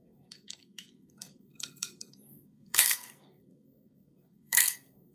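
Ice cubes being picked by hand out of a glass bowl of freshly set butter and dropped into a plastic bowl: a few faint clicks, with two louder clatters about three seconds in and near the end.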